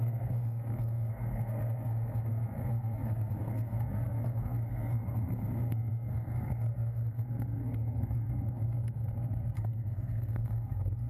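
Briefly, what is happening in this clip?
Steady low rumble of wind and road vibration on a handlebar-mounted GoPro Hero 2 in its housing while a bicycle rolls along.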